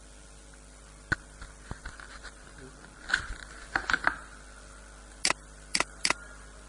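Computer mouse clicking: a few faint clicks, then four sharp, loud clicks in the last two seconds.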